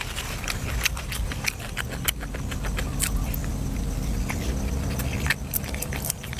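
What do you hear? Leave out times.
Close-up chewing and crunching of food, with many short sharp crackles over a steady low rumble.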